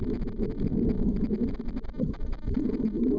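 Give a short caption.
Muffled underwater noise.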